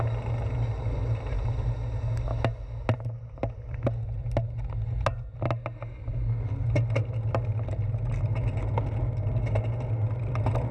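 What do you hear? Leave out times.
Steady rumble of a bicycle rolling along, picked up through a handlebar-mounted action camera: wind on the microphone and road vibration.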